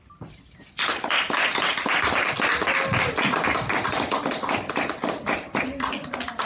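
Audience applauding. It starts suddenly about half a second in, holds loud and thick, and thins out toward the end.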